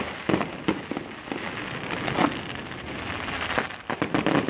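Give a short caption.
Fireworks display: aerial shells bursting in a rapid, irregular run of bangs with crackling between them.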